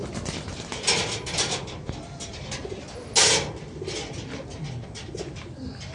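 Birds calling in the garden over footsteps and rustling on a dirt path, with one short loud rustle a little past halfway.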